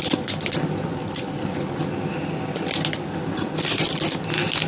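Small plastic chocolate wrapper crinkling in the hands in scattered crackles, busiest about four seconds in, along with chewing of a white chocolate with pecan nuts.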